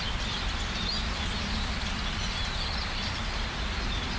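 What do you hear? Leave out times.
Woodland ambience: a steady low rumble under many faint, high bird chirps.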